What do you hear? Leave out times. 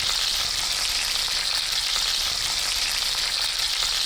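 Salmon steaks frying in a hot pan, a steady sizzle.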